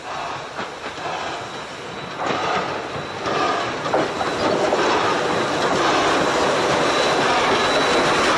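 South Australian Railways Rx-class steam locomotive Rx224 and its train approaching, the rumble growing steadily louder as it draws near. A thin, high, steady whine joins about five and a half seconds in.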